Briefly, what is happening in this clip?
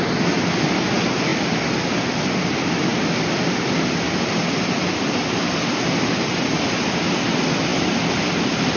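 Churning wake water rushing and foaming behind a boat running at speed: a loud, steady rush.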